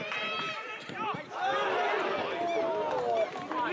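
Several voices calling and shouting over one another on a football pitch, with no clear words: players and spectators during open play.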